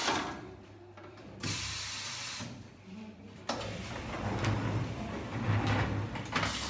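Metal-framed wire-mesh screens scraping and clattering as they are handled on a tea-pressing machine, the stage where tea leaves are pressed flat between two nets. A steady hiss lasting about a second comes about one and a half seconds in, and rattling and knocking carries on from about three and a half seconds in.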